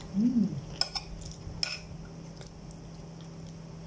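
Metal cutlery clinking a few times against a plate. About half a second in comes a brief hummed "mm" from the person eating, which is the loudest sound.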